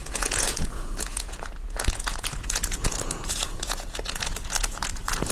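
Small plastic accessory bag crinkling and rustling in rapid, irregular crackles as hands struggle to get it open.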